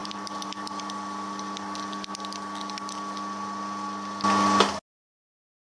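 Milling machine spindle running a chamfer bit into the threaded hole of an aluminium Revtech 110 cylinder head: a steady motor hum and whine with light ticking from the cut. It grows louder for half a second near the end, then cuts off abruptly to silence.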